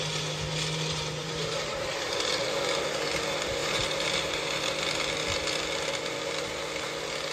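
NutriPro personal blender running steadily, its cup pressed down on the motor base, blending a liquid. The motor cuts off suddenly near the end.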